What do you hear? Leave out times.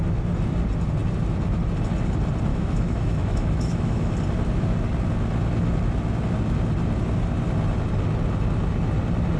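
Semi-truck engine and road noise heard from inside the cab while driving at highway speed, a steady low drone.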